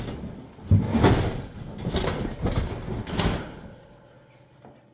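Several bursts of scraping and rustling noise, loudest about a second in, dying away over the last second or two.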